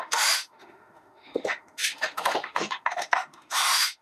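Ridgid cordless drill spinning in two short bursts, one at the start and one about three and a half seconds in, as it backs screws out of a coffee grinder's base. Small clicks and knocks of handling come between the bursts.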